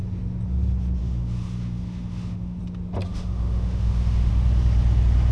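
Ferrari engine heard from inside the cabin, running steadily at low speed with a low drone. A short knock comes about two and a half seconds in, after which the engine sound grows louder.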